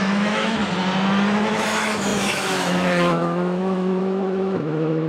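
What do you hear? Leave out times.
Škoda Fabia R5 rally car's turbocharged four-cylinder engine running hard at high revs as the car passes close by.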